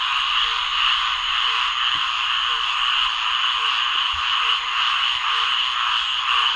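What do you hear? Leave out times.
Florida swamp ambience: a dense, steady chorus of frogs.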